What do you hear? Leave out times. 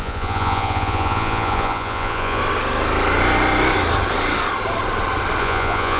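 Motorcycle engine running as the bike is ridden, a steady note that rises and falls a little.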